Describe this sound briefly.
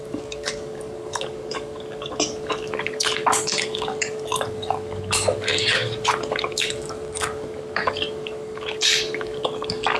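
Close-miked chewing and wet mouth smacks of someone eating soft Indian food such as dosa and paneer curry.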